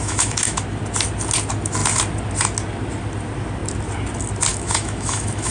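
Plastic Rubik's cube being turned by hand, its layers clicking and clacking in quick irregular runs, a short pause, then a few more turns near the end.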